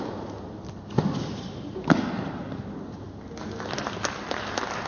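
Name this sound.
tennis ball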